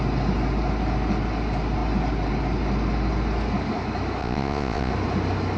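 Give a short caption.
Tour boat's engine running under way, with water rushing past the hull and wind buffeting the microphone in gusts.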